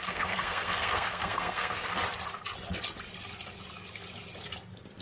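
Tap water running into a stainless steel pot of dried shiitake mushrooms while a hand swishes them through the water to wash them. The splashing is louder for the first two and a half seconds, then settles to a softer steady pour.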